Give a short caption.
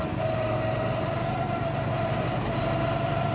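Go-kart engine running steadily as the kart drives, its whine dipping and rising a little in pitch.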